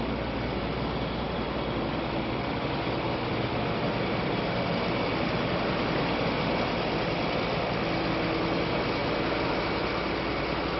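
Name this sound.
traffic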